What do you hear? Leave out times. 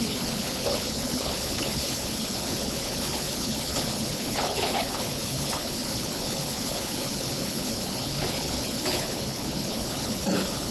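Spatulas stirring in metal pans on a gas stove, with a few sharp clinks of metal on metal, over a steady hiss of frying.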